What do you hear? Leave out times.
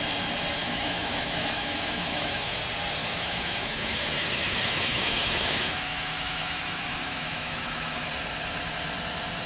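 Homemade bandsaw mill sawing through a large elm log: the steady run of the motor and band blade under a strong hiss of sawdust being thrown out.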